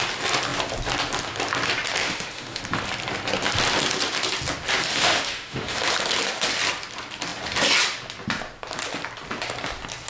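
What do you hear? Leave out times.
A Bearded Collie ripping and crinkling shiny foil wrapping paper off a present with its teeth and paws.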